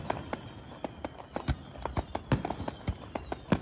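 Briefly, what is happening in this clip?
Fireworks display: an irregular run of sharp bangs and crackles, some much louder than others.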